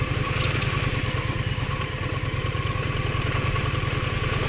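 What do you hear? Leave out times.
Motorcycle engine running steadily as the bike rides along a rough, puddled dirt track, with a continuous low rumble.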